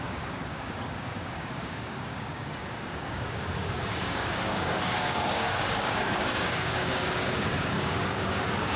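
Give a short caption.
City street traffic: cars and other motor vehicles running past in a steady wash of road noise.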